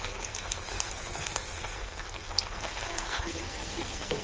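Bread-and-potato cutlets deep-frying in hot oil: a steady sizzling hiss with scattered sharp crackles.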